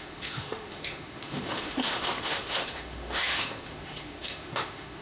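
Boiled crawfish shells being cracked and peeled apart by hand, a string of small crackles and clicks that are busiest in the middle.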